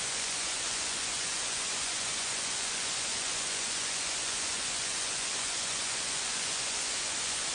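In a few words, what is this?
static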